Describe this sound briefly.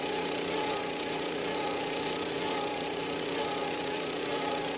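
Small gas engine of a log peeler running steadily at an even high speed while it strips bark from a turning log.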